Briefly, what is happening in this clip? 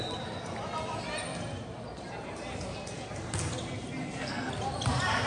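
Volleyball being struck during a rally: a few sharp ball hits.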